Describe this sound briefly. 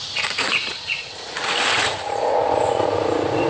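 Leaves and fern fronds rustling and crackling, with sharp snaps of stems, as someone pushes through dense undergrowth by hand.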